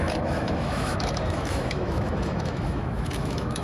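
A few faint, light clicks and scrapes of metal parts being handled as a swingarm spool adapter is threaded onto its bolt by hand, over a steady low background rumble.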